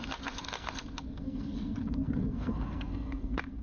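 Clicks and rattles from a Desert Tech MDRx bullpup rifle's action as it is handled and its charging handle worked after a feed malfunction. The clicks come in a quick run at first, then a few single ones, over a steady low hum.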